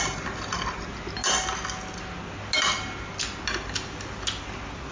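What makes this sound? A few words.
slurping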